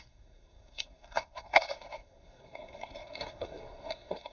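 Fishing reel being cast and worked: a few sharp clicks about a second in, then a stretch of fine rapid ticking as the reel is cranked to bring in a small spinner lure.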